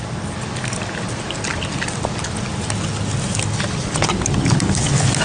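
Corgis chewing and tearing grass close to the microphone: faint crunching and clicks over a steady low hum, growing busier in the last couple of seconds, with two sharp clicks about four and a half seconds in.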